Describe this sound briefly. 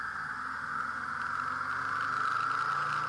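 Motorcycle on the move: a steady rushing hiss of wind and road noise, with the engine running underneath at an even pace.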